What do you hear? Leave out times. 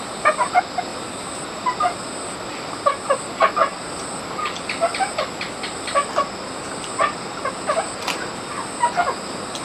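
Chickens clucking: short, irregular calls, sometimes in quick clusters, over a steady high background hiss.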